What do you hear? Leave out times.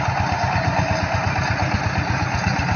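A 14 hp diesel power tiller's single-cylinder engine runs steadily under load with a rapid, even chugging beat. It gets slightly quieter as the machine moves away.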